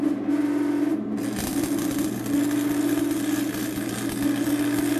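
Stick-welding arc from a Lincoln 225 welder, crackling and sizzling steadily once the arc catches about one and a half seconds in, as a steel pipe coupler is welded onto a quarter-inch steel plate. A steady low hum runs underneath.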